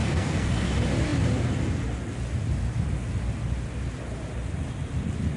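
Heavy downpour hissing steadily on the flooded street and pavement, with a low rumble of traffic driving through the wet road.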